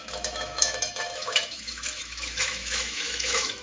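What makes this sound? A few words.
water pouring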